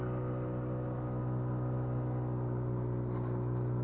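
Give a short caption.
A loud, steady low-pitched drone that holds one pitch throughout.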